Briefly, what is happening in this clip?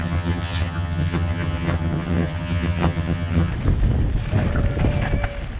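Wind buffeting a helmet camera's microphone over the rumble of tyres on a dry dirt trail and the rattle of a mountain bike descending rough singletrack.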